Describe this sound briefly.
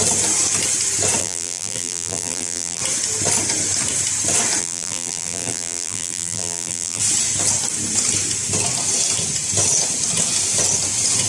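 Automatic pencil-sharpener assembly machine running: a steady high hiss over a low hum.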